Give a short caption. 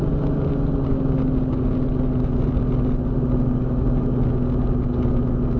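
Weight-shift microlight trike's engine and propeller droning steadily in flight.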